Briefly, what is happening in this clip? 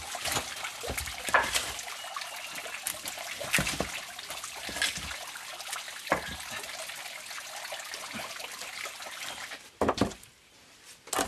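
Water trickling over rocks, with footsteps crunching on stones and dry leaves.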